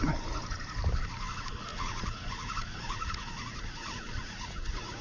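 Spinning reel being cranked steadily while a hooked fish is reeled in, over a steady low rumble of wind on the microphone.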